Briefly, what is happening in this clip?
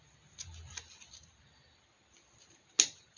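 Scissors cutting the tag string off a plush blanket.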